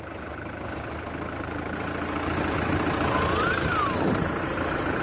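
Tractor diesel engine running steadily with a strong low hum, growing gradually louder. A short tone that rises and then falls is heard about three and a half seconds in.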